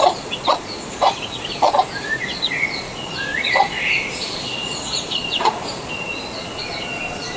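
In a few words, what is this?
chicken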